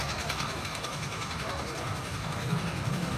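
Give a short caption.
Ambience on a covered pedestrian bridge.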